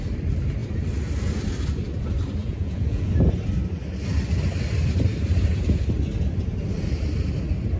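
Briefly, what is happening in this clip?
Continuous low rumble of a Norfolk Southern train's cars rolling past, with wind buffeting the microphone.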